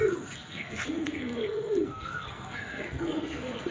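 Domestic fancy pigeons cooing, with low rolling calls repeating several times, and higher, thinner bird chirps mixed in above them.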